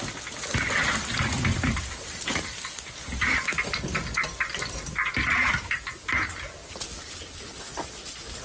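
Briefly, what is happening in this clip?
Battered pieces frying in hot oil in a large wok.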